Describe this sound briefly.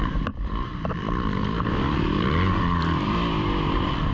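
Yamaha dirt bike engine running hard under throttle, its pitch rising and falling continuously as the rider opens and closes the throttle.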